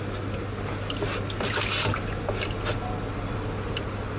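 Water sloshing and dripping as a hand scoops raw chicken skin, fat and lime pieces out of a plastic bowl of rinse water, with a few small splashes about two seconds in.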